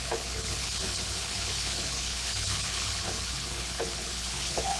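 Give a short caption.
Sliced onions and celery sizzling in a stainless steel skillet as they sweat and loosen the browned fond from the pan. A wooden spoon stirs and scrapes them, knocking lightly against the pan a few times.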